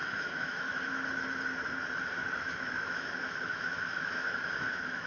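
Jet ski engine running steadily while under way at a constant speed, a continuous whine held at one pitch over a hiss of water and wind.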